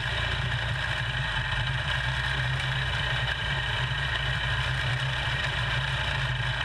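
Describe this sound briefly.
Quarter midget race car's small engine running under way at a steady pitch with little change, heard close up from a camera mounted on the car.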